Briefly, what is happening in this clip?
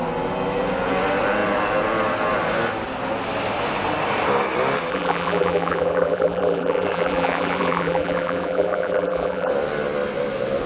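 Go-kart engines running, their pitch rising and falling as the karts speed up and slow down through the corners.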